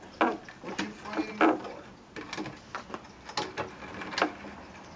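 Irregular light metal clicks and clunks, about a dozen over a few seconds, as a Corvair engine and transaxle are eased down and worked loose on a floor jack.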